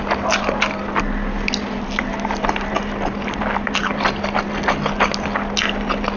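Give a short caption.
Close-miked eating of spicy chicken curry and rice by hand: biting and chewing with many sharp mouth clicks and smacks, and a low steady hum underneath.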